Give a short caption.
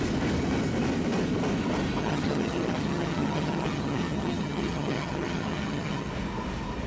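Freight cars of a CN freight train rolling past on steel wheels.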